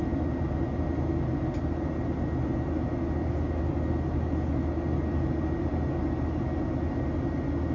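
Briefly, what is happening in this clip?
Steady low cabin drone of a Boeing 737-800 in the climb, its jet engines and the rushing air heard from inside the cabin.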